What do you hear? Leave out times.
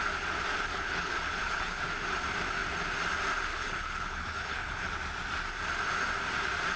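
Wind rushing over a helmet-mounted camera as a Kawasaki Ninja 250 pulls away and cruises, with the engine droning underneath.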